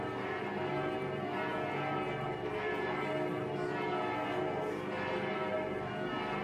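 Church bells ringing continuously, many overlapping tones at a steady level.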